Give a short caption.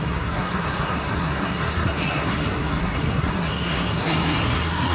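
Steady rumble of road traffic going past close by.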